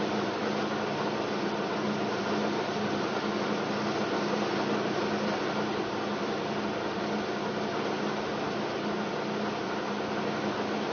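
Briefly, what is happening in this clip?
Logan metal lathe running steadily under power, its motor and gearing giving an even hum with a thin high-pitched whine over it, while a cutter turns down a part in the chuck.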